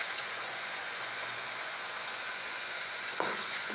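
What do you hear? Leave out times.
Chopped garlic sizzling in hot oil in a kadai: a steady high hiss, with scattered taps and scrapes from a wooden spatula stirring against the pan.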